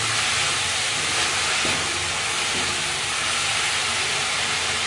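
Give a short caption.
Shredded cabbage, carrot, capsicum and spring onion sizzling in a metal kadhai over high heat, left uncovered so their water cooks off, with a steady frying hiss. A spatula stirs and tosses the vegetables, adding a few faint scrapes.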